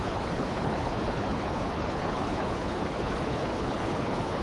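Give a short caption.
Steady rushing of river water spilling over a low weir, a constant even wash of noise.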